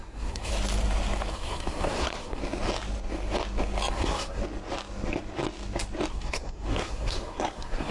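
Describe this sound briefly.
Close-miked crunching of matcha-dusted ice as it is bitten and chewed: a dense run of sharp, irregular crunches, over a steady low hum.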